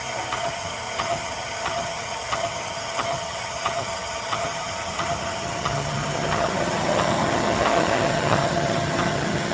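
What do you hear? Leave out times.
TIG welding arc from a Miller Dynasty inverter butt-welding a titanium seat tube on a motor-driven rotary fixture.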